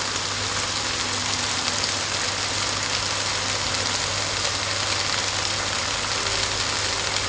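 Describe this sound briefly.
Tempeh and vegetable stir-fry sizzling steadily in a wok on the stove.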